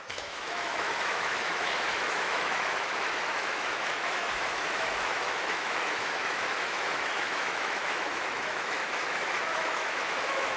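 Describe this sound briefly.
Concert audience applauding the moment the piano stops.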